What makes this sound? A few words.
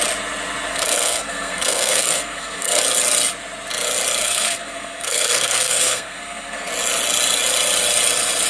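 wood lathe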